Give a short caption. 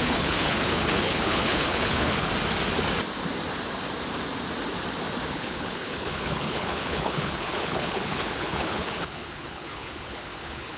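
Small waterfalls and cascades pouring over rock ledges into pools: a steady rush of falling water. It comes in several short takes whose loudness jumps at each cut.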